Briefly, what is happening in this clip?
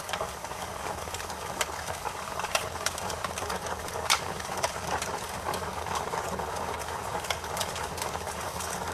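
Fire crackling in a fireplace: irregular sharp pops and snaps over a steady hiss.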